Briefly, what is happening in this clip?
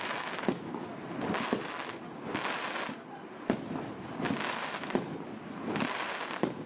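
A 38 mm, 100-shot consumer fireworks battery firing: sharp bangs of launches and shell bursts in quick succession.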